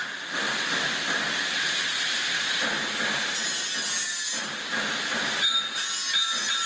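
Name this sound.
spot welder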